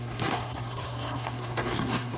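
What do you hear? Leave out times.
Scattered crackles and clicks as hands handle a chocolate cake in a plastic container and tear it open.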